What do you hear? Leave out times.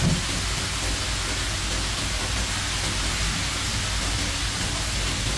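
A steady hiss.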